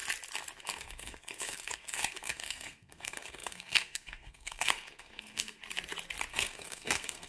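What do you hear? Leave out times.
Crinkling of the plastic wrapper of a Panini NBA Hoops basketball-card fat pack as it is handled and turned over in the hands: a run of irregular crackles.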